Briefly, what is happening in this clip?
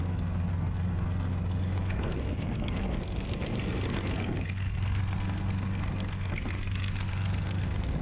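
Curtiss P-40 Warhawk's V-12 piston engine and propeller running at low power while the fighter taxis, heard from the cockpit as a steady low engine drone.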